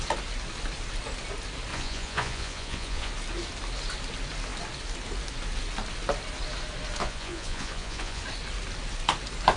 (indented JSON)
{
  "date": "2010-07-23 09:20:00",
  "description": "Bonaforth, leichter Sommerregen, unter dem Backhaus",
  "latitude": "51.40",
  "longitude": "9.63",
  "altitude": "134",
  "timezone": "Europe/Berlin"
}